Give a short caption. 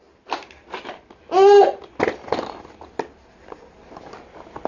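Light clatter and clicks of wooden colored pencils and their cardboard box being handled on a tile floor.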